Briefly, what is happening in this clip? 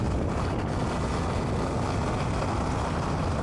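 Motorbike riding at steady speed: wind rushing over the action camera's microphone, mixed with the bike's engine and road noise, a steady loud rumble.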